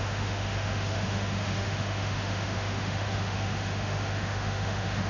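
Steady low hum under an even hiss, the constant running noise of the koi tank's pump and aeration equipment.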